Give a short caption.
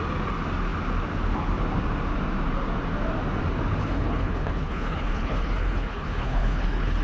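Street traffic noise.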